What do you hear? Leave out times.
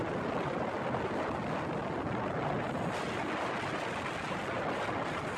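Steady wind rush over a phone microphone on a moving chopper motorcycle at highway speed, with the bike's engine and road noise under it.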